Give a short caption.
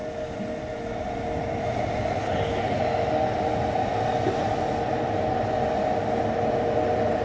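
Kintetsu 3220 series electric train running on the subway, heard inside motor car Mo 3821: traction motor and Hitachi IGBT VVVF inverter sound as a steady tone over wheel and track noise.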